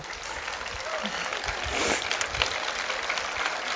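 Large audience applauding: a dense, steady patter of many hands clapping.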